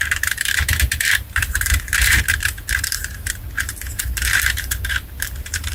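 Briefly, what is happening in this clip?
2x2-based twisty puzzle shaped as a chess knight, cast in polyurethane resin, clicking and rattling as its layers are turned quickly during a solve. The clicks come in rapid, uneven runs.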